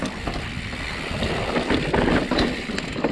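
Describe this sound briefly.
Mountain bike descending fast over slab rock: tyres rolling and the bike rattling, with many small knocks and clicks over a steady rushing noise.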